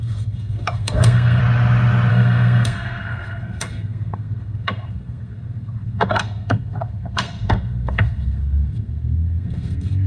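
Bearing test machine's electric motor runs for about a second and a half with a steady hum, spinning the freshly wiped bearing, then cuts off suddenly. Scattered sharp clicks and knocks follow as the machine's lever arm and parts are handled.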